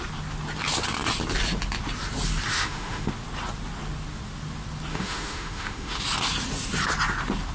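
Pages of a thick album photobook turned by hand, the paper rustling and sliding in two quiet bursts, one near the start and one past the middle, as two pages are flipped over.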